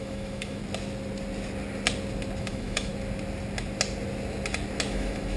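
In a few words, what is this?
hair clipper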